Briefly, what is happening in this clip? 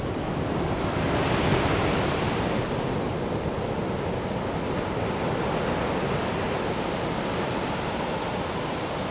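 Ocean surf breaking and washing up a sandy beach: a steady rush of water.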